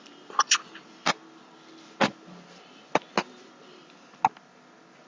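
A series of sharp clicks or taps, about seven at uneven intervals over four seconds, the loudest a little over one second and two seconds in.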